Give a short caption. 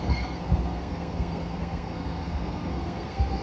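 Interior running sound of an E233-7000 series electric commuter train at speed.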